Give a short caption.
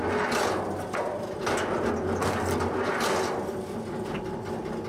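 Log splitter running with a steady motor hum that swells and eases in cycles as its ram drives log sections into the wedge, with repeated bursts of creaking and cracking as the wood splits apart.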